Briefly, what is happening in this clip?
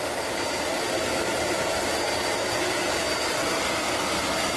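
Electric fan heater running with a steady blowing whir.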